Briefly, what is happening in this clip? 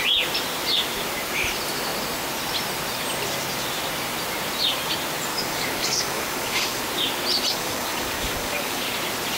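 Small birds chirping now and then, short high notes over a steady faint hiss.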